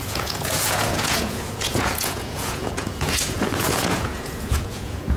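Soft, scattered taps and rustles in a small tiled room, with a few sharper clicks: a barefoot woman getting up from the sofa, setting down papers and walking across the floor to the door.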